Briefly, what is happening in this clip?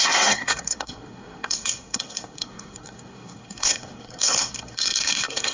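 Hands squeezing and kneading slime: sticky crackling and popping clicks over a steady low hum.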